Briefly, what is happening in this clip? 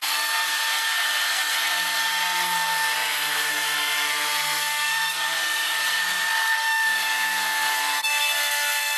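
CNC router spindle cutting wood.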